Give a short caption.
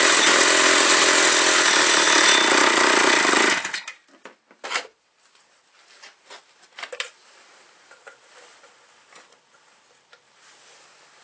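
Old McCulloch 250 two-stroke chainsaw firing up after sitting unused for 16 years.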